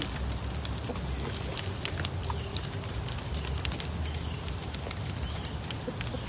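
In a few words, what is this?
pattering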